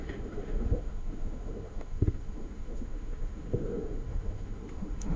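Underwater sound picked up by a GoPro action camera in its housing: low, muffled gurgling and sloshing of water moving around the camera, with a few faint clicks.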